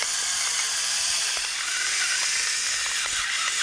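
Electric salt and pepper grinders running over a bowl, a steady hissing whir of the small motors grinding salt and peppercorns. The sound breaks off briefly near the end and then starts again.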